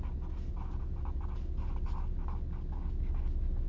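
Felt-tip marker writing on a paper pad: a faint run of short strokes, several a second, as words are written out, over a steady low hum.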